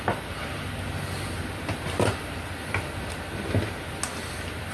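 A few light clicks and taps of small screws and a precision screwdriver being handled and set down on a wooden desk, the loudest about two seconds in, over a low steady hum.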